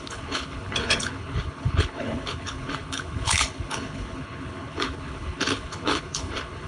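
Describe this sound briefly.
A man eating: chewing and biting grilled pork barbecue.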